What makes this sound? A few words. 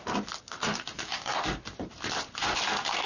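bandsaw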